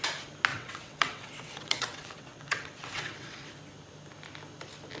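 Light paper handling: a few sharp, irregular clicks and soft rustles as a cut-out paper butterfly is slowly eased free of the printed sheet, the clicks mostly in the first three seconds.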